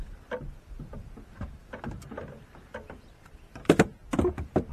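Light knocks and rattles of a freshly caught small catfish being handled on its line aboard a boat, with two sharp knocks about four seconds in.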